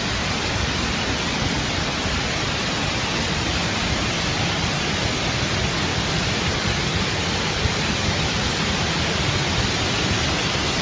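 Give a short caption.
Massive torrent of floodwater released from a dam's emergency spillway, rushing and crashing down in a steady, unbroken roar of water.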